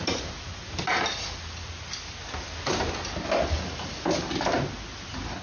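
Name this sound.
toy handling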